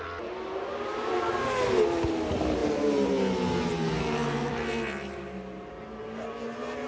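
Racing superbikes passing at speed, the engine note falling as the nearest one goes by about one and a half seconds in. Another bike's engine swells again near the end.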